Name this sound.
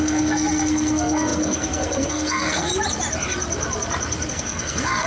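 insect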